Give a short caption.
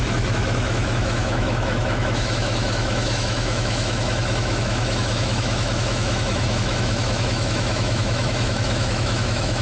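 Compressed air hissing out of the opened drain valve of a Hino Profia transit mixer's air tank, blowing out water that has collected in the tank, over the truck's diesel engine idling steadily.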